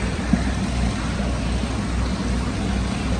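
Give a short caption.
Hot-spring water flowing steadily into an indoor tiled bath, a continuous rush of water with a low rumble, from the bath's free-flowing spring. A couple of brief plops or splashes stand out.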